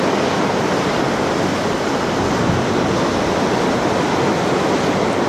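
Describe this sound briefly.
Steady wash of sea waves on the shore, with wind noise on the microphone.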